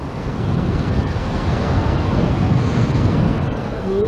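Wind noise from airflow buffeting the microphone of a camera on a paraglider in flight: a steady rushing noise that grows a little louder about half a second in.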